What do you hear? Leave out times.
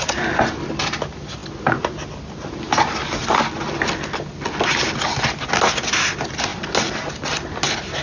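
Paper pages of a hardcover book being turned by hand: faint, scattered rustles and soft flicks of paper.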